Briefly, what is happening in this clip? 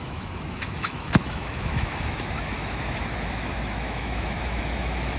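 Steady low rumble of wind on the microphone and distant road traffic.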